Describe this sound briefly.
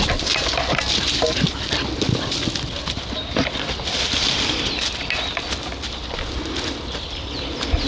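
Gordon Setter dogs and puppies scuffling and moving over dry leaves and sandy ground, giving a run of rustles and small clicks.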